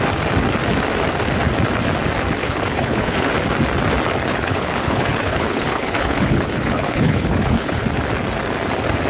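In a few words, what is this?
rain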